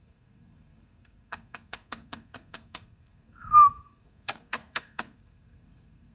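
Pet parrot giving one short whistle that falls slightly in pitch, about halfway through. Before it comes a quick run of about eight sharp clicks, and after it four more.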